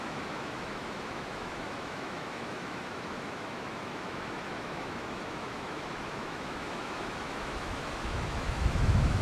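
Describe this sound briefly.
Steady rushing wind outdoors.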